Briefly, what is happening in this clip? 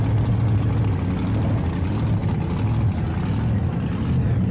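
Lifted Ford Super Duty pickup's engine running loud and steady as the truck rolls slowly by.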